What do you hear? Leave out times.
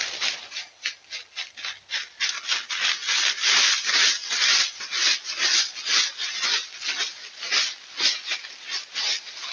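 Dry fallen leaves crunching and rustling under coyotes' paws as they walk and root through the leaf litter.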